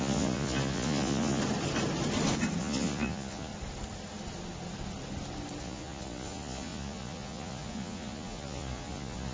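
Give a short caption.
Horizontal flow-wrapping packing machine running, a steady mechanical noise with a strong high hiss, with workshop voices underneath.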